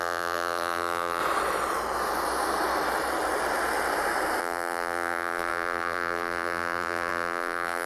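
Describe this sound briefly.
Handheld butane cartridge torch burning with a steady hiss, heating an air-cooled VW Beetle cylinder to free it from the crankcase.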